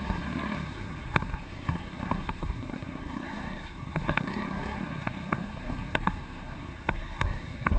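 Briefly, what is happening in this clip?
Dirt bike engine running under way on a rough trail, its revs rising and falling as the throttle opens and closes. Frequent short knocks and rattles come from the bike over the bumpy ground, picked up by a helmet-mounted camera.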